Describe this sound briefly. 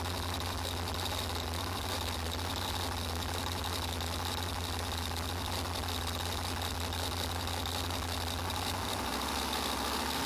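Supercharged Ford engine of a blown flat-bottom boat running hard at speed, with heavy wind and water noise.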